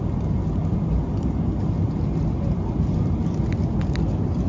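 Steady low rumble of a jet airliner's cabin in flight, with a few faint clicks about four seconds in.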